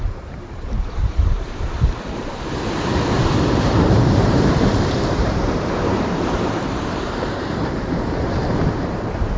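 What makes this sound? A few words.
ocean waves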